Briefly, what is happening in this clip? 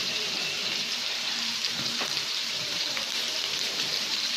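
Chicken and pork adobo pieces sizzling steadily as they fry in oil and rendered fat in a wok, with scattered small pops and crackles. The meat has been simmered in the adobo sauce and is now being browned.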